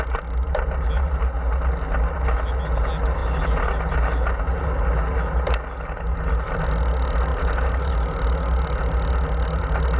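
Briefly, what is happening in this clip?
Steady wind rush and low rumble on the microphone of a camera riding on a road bike, mixed with tyre noise on asphalt.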